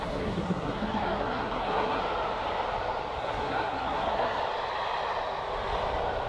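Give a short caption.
Steam-hauled train passing at speed behind a BR Standard Class 7 'Britannia' Pacific, with a Class 47 diesel on the rear.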